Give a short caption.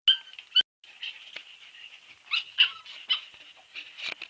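Siberian husky puppy whining.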